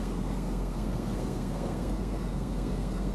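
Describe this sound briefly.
Motorboat engine running steadily under way, a constant low drone with no change in speed.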